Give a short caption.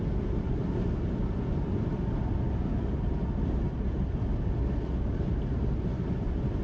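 Steady road and tyre noise of a car cruising on a highway, heard from inside the cabin.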